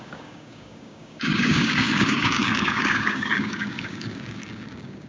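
OO gauge model diesel locomotive running past close by on its track, its motor and wheels making an even whirring noise. The sound starts suddenly about one and a half seconds in, fades gradually and cuts off near the end.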